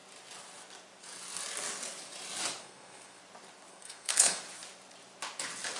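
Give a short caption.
Utility knife slicing through packing tape on a cardboard box: a few scraping cuts.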